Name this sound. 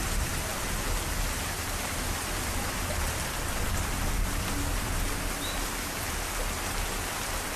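thunderstorm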